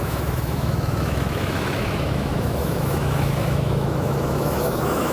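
Traffic on a busy road passing close by: cars, trucks and motorcycles, with a steady low engine drone.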